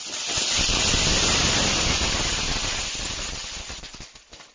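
Ground firework burning: a loud hissing spray of sparks with dense crackling, starting just after ignition, strongest for a few seconds, then dying away near the end.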